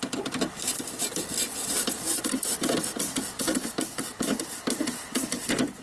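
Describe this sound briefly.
Screwdriver turning screws to fasten a licence plate onto a truck's front plate bracket, in several spells of quick clicking and scraping with short pauses between.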